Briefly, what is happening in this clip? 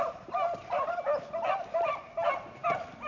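A pack of beagles baying as they run a rabbit's track.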